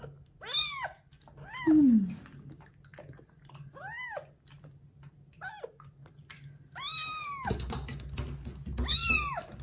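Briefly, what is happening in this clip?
Very young ginger kitten meowing loudly and over and over during its first bath.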